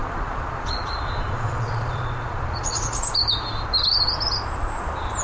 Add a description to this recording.
Sounds of birdsong recorded from the bridge over the river Rother in Chesterfield at Tapton Mill